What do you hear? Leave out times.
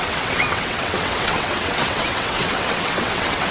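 Steady rain falling, a constant hiss.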